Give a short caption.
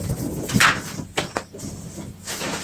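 Long thin rolling pin (oklava) rolling and unrolling stacked baklava dough sheets on a tabletop: a soft rolling, rustling sound with several knocks of the pin against the table.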